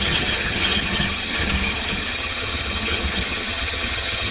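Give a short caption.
Steady hiss of wind and tyre noise on a motorcycle riding a gravel road, as picked up by a bike-mounted action camera.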